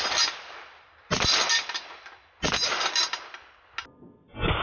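Three shots from a BinTac T9 .357/9mm semi-automatic PCP air pistol, fired in quick succession about 1.3 seconds apart. Each sharp report is followed by the metallic clang and ringing of a steel spinner target being hit.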